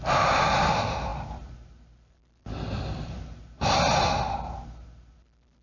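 A man breathing out twice through an open mouth: slow, warm 'fog up a window' exhales, the relaxed open-throat air of a brass-breathing exercise. Each breath is a soft hiss that fades over about a second, the first just after the start and the second about four seconds in.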